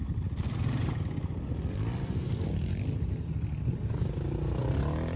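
ATV engine running close by as it rides over rough dirt, with a dirt bike's engine also running; the engine pitch rises about four to five seconds in.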